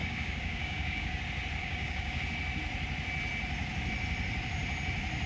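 Auto-rickshaw engine idling steadily, a low, even rumble, with one sharp click right at the start.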